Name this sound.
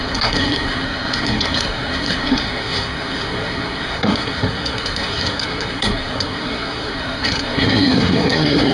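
electric motor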